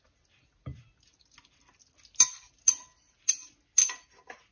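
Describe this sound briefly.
Kitchen utensils clinking and scraping against a saucepan and a ceramic plate as instant noodles are served out, in scattered short clinks.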